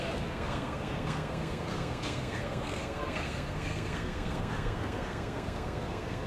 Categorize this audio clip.
Soundscapes > Urban